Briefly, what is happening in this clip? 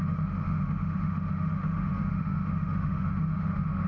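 Motorcycle engine running at a steady cruising speed on the highway, an even drone that holds without change throughout.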